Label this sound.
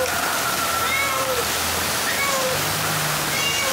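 cat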